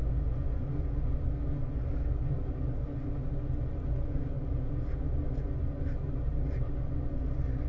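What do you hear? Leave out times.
Steady low mechanical hum with several held tones, like a motor or fan running, under faint scraping ticks of a safety razor drawn across lathered stubble.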